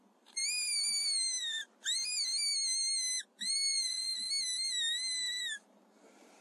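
A predator call sounding three long, high-pitched squeals, each wavering then dropping in pitch as it ends, with short breaks between them. These are calls to make a fox stop or come in.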